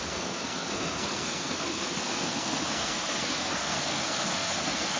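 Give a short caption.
Waterfall.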